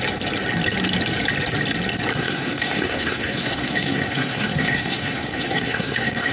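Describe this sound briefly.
Aquarium water bubbling and trickling steadily, with many small bubble pops, from the air stream rising through the tank.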